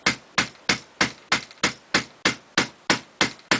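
Rubber mallet striking a soft lead ball seated in the muzzle of an upright Finnish M39 rifle barrel, in sharp, even blows about three a second. The blows are driving the ball into the bore to slug it, swaging it to the bore's diameter.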